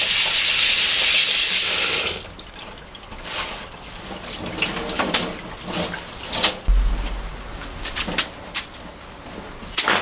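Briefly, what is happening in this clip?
Kitchen tap running hard onto cooked noodles in a stainless mesh strainer as hands scrub them vigorously to rinse them.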